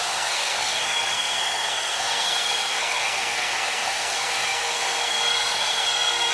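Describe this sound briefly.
Revlon One-Step Volumizer hot-air brush running.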